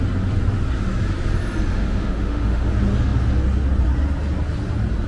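Steady low rumble of road traffic on a busy city street.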